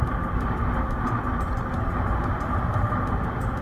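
Motorcycle engine running steadily at low speed on a dusty dirt road, mixed with tyre and wind noise.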